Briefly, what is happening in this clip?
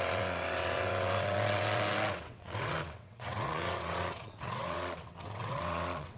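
Lifted mud truck's engine held at high revs.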